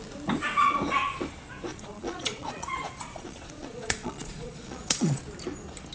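Wet mouth sounds of sucking and biting on a raw geoduck siphon: repeated sharp clicks and slurps, with a short high-pitched squeak about half a second in.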